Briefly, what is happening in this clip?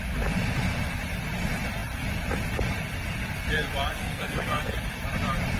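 Low, steady rumble of an idling police patrol car, with a few faint clicks and faint voices in the background.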